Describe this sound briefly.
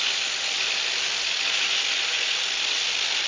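A multi-torch CNC flame-cutting machine cutting steel plate, its torch jets giving a steady, even hiss with a faint steady hum underneath.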